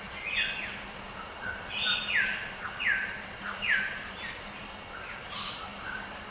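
Bush stone-curlews giving a run of short scolding calls, each note sliding down in pitch, repeated every half second to a second with a lull in the middle: alarm at an animal close to their hidden chick.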